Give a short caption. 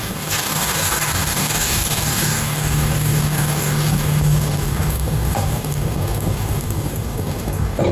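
Rice and tur dal dosa batter sizzling on a hot oiled dosa griddle as a steel ladle spreads it.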